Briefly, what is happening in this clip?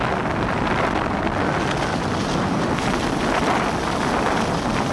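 Steady rushing noise of skiing downhill: wind buffeting the microphone and skis sliding over packed snow.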